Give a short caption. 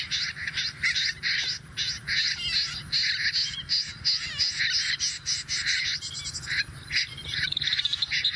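Bird calls: a dense, unbroken stream of rapid, high, repeated chattering notes.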